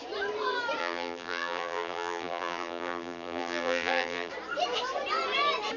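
A crowd of young children talking and calling out at once, many high voices overlapping in a busy chatter.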